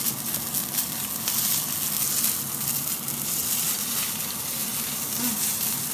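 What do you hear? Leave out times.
Rump steak sizzling in oil in a hot cast-iron pan: a steady frying hiss dotted with crackles.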